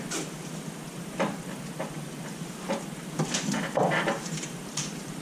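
Scattered light clicks and knocks of metal engine parts and small bolts being handled on a workbench, with one sharper knock about three and a half seconds in.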